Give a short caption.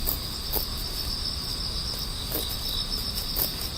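Steady, faint high-pitched insect chorus outdoors.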